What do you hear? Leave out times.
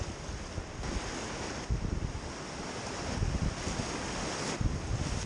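Whitewater rapids rushing and splashing around a kayak, close on a small camera microphone, with wind rumble on the microphone.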